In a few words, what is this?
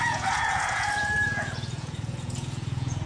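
rooster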